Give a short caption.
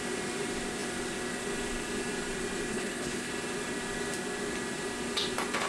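Steady rush and hum of a commercial wok burner, with a metal ladle clinking and scraping against a wok as onions are stir-fried. There are scattered sharp metal knocks.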